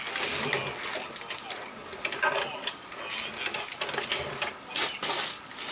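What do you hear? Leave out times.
Bang & Olufsen Beosound 9000 CD changer's disc carriage travelling along its track from slot to slot.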